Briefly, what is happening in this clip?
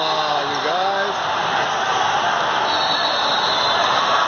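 Gym-hall din during a youth basketball game: many voices chattering and calling over basketballs bouncing, with short high squeaks now and then.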